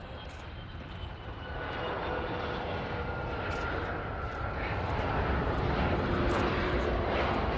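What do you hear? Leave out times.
Boeing 757 jet engines: a whine that falls in pitch and grows louder as the jet lands and passes.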